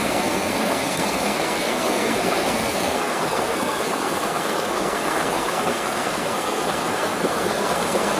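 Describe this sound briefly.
Shallow river rushing over rocks in whitewater rapids: a steady, even rush of water.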